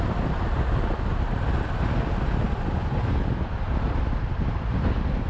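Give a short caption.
Wind rushing over the microphone of a moving motorcycle, a loud, steady low rumble with engine and road noise underneath.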